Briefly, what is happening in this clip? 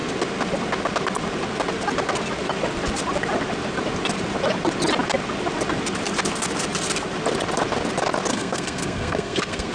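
Handling noises of plastic cling film pulled from its box and crinkled over a plate of sliced sweet potato.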